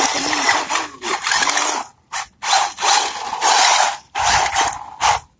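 Toy electric remote-control car's motor and gears whirring in several short bursts of about a second each, stopping and starting as it is driven over loose dirt. The bursts give way to a few faint clicks near the end.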